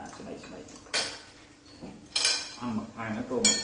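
Metal spoon and chopsticks clinking against plates and bowls during a hot-pot meal: three sharp clinks about a second apart, with low voices in between.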